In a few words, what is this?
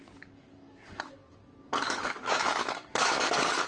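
paper packet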